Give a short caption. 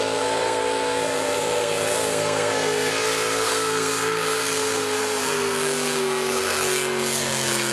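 A pro stock mini pulling truck's engine running hard at high revs through a pull under load.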